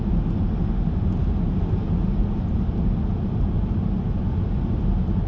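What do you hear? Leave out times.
Car driving on asphalt, heard from inside the cabin: a steady low rumble of tyres and road noise that holds even throughout.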